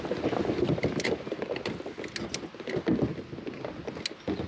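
Irregular knocks and clatter in a small boat, with water noise, as a pike is landed by hand without a net.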